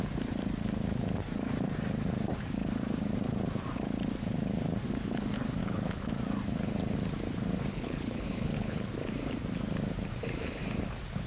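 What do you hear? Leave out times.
Domestic tabby cat purring steadily close up while kneading a soft bed, a low, fast-pulsing rumble that signals a relaxed, content cat.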